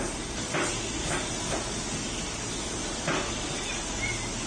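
A few light clicks and taps of a metal spoon against a foil-lined pan as sticky syrup is spooned over the rice cake.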